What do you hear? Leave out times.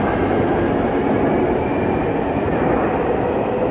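London Underground Victoria line 2009 Stock train pulling out of the platform: its traction motor whine rises steadily in pitch as it accelerates, over the rumble of wheels on rail.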